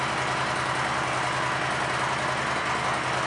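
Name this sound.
motorcycle engine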